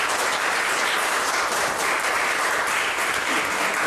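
An audience applauding steadily: many people clapping at the close of a lecture.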